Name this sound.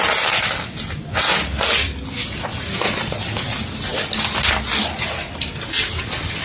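packaging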